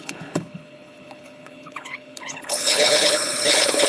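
Electric mixer beating a cream cheese, butter and powdered sugar filling: a few light clicks and knocks, then the mixer starts about two-thirds of the way in and runs steadily with a constant motor hum.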